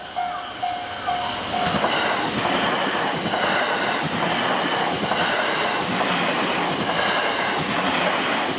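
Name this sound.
crossing bell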